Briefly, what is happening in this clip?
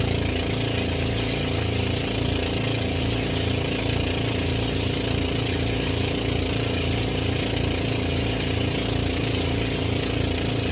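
Boat engine running steadily, heard from on board, with an even throbbing pulse.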